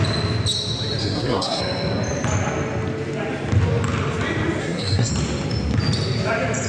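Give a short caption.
Live basketball game sound in a gym: a ball bouncing on the hardwood court, many short high-pitched sneaker squeaks, and players' voices, all echoing in the hall.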